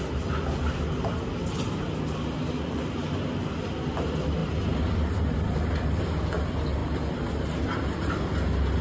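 Steady low rumble of a vehicle, with a few faint clicks over it.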